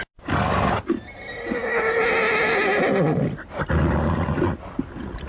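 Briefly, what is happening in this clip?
Several animal calls in turn.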